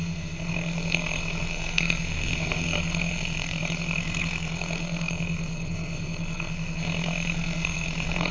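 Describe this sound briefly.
Piper PA-23 Apache's piston engines and propellers running at low power on the ground, a steady drone.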